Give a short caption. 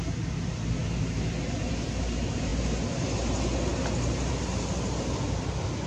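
Steady low rumbling background noise with no distinct events standing out.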